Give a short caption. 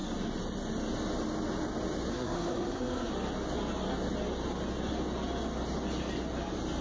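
A Metro-North commuter train standing at the platform, its steady running hum filling the air.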